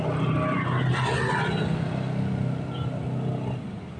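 Road traffic crossing the level crossing: car and motorcycle engines running as vehicles drive over the tracks, with a faint voice in the mix. The sound fades toward the end.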